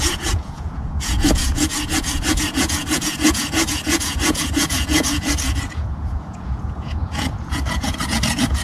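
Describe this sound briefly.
Hand saw cutting through a thick wooden stick with quick, even back-and-forth strokes.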